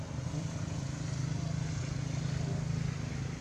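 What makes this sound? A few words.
vehicle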